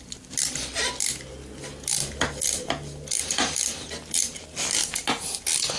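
Small hand ratchet clicking in short, irregular strokes as a Torx bit backs out the corroded screw holding a TPMS tyre pressure sensor to its valve, with metal tool scrapes and a low steady hum beneath.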